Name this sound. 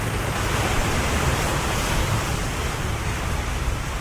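rushing noise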